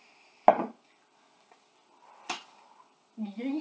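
A single sharp knock a little under a second in, then a fainter click around the middle, as a cup is handled during the game; a short burst of speech near the end.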